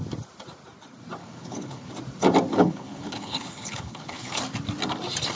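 Irregular clicks, knocks and rubbing of hand work on parts, with a louder cluster of knocks about two and a half seconds in.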